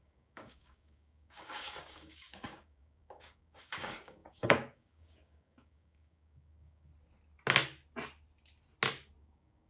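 Pencils being handled while drawing: a stretch of scratchy pencil strokes on paper and a series of sharp clicks and knocks as a wooden graphite pencil is put down and a mechanical pencil taken up. The sharpest knocks come about four and seven seconds in.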